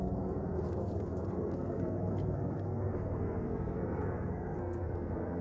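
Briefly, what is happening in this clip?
A steady low engine rumble runs throughout without rising or falling.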